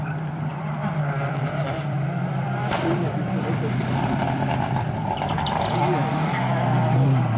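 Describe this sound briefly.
Rally car engine revving hard through its gears, the pitch climbing and dropping again and again as it drives a twisty stage.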